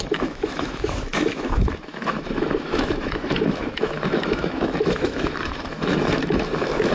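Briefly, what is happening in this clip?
Mountain bike riding down rough, wet, stony single track: tyres rolling over stones and roots, with a steady rattle from the bike and many small irregular knocks.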